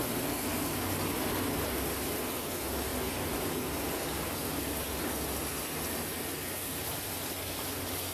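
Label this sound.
background noise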